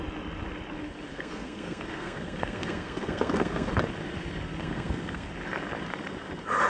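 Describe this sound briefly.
Mountain bike descending a rough dirt trail: tyres running over dirt and the bike rattling and knocking over bumps, with wind rushing over the action camera's microphone.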